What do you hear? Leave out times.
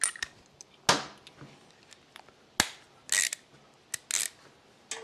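Metal clicks and clinks of hand tools working a stiff, oiled bolt into an aluminum part, tight but not stripped.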